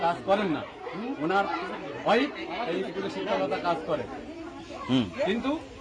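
Speech: a man speaking in short phrases, with other voices around him.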